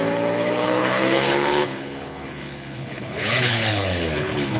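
Aprilia MotoGP race bike's V4 engine held at high revs. Its note drops off suddenly about two seconds in, then it revs up and down in quick throttle blips from about three and a half seconds in.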